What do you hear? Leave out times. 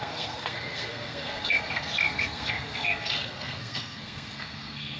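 Small birds chirping.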